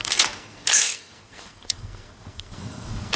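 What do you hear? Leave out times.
V-AR 9mm self-loading rifle with a locked breech firing.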